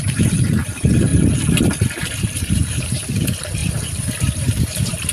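Water running from an outdoor tap into a tub, with irregular splashing as fish pieces are rinsed by hand in a steel bowl of water.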